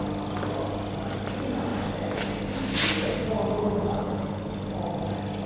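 Room tone with a steady electrical hum, faint distant voices murmuring, and one brief sharp hiss about two and a half seconds in.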